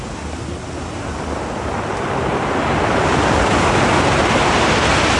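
Heavy Black Sea storm surf breaking and washing up a pebble beach. A steady rush swells louder about halfway through as a bigger wave comes in.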